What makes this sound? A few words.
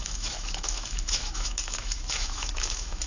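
slime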